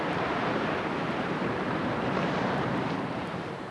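Small sea waves washing onto a stony beach, a steady hiss that eases slightly near the end.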